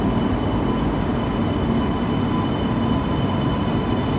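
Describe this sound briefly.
E2 series Shinkansen pulling out and accelerating: its electric traction drive whines in several steady tones.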